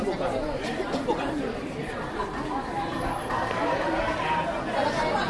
Caminando por la calle Calderería Nueva, Granada - Paisaje sonoro Calle Calderería Nueva
Calle Calderería Nueva, 18010 Granada.
Caminando calle abajo. Grabado con ZOOM-H1.